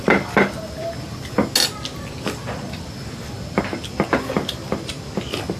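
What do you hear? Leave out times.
Spoons and plates clinking and clattering at a shared meal.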